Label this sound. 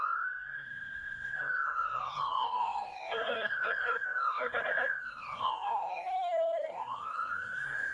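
siren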